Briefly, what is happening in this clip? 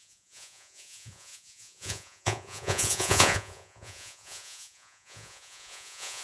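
Glass jam jars and lids being handled on a kitchen counter, giving a few light knocks.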